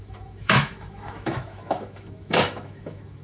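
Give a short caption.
Knocks of kitchen work at a counter.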